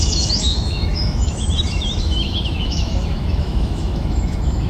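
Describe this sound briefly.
Outdoor ambience.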